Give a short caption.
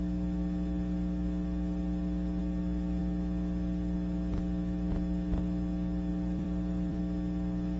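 Steady low electrical hum with faint hiss and scattered faint clicks: background noise on the soundtrack of silent archival film footage.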